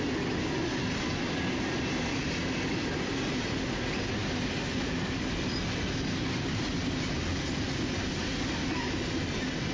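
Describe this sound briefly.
A string of empty steel coal hopper cars rolling past, with a steady rumble and clatter of steel wheels on the rails.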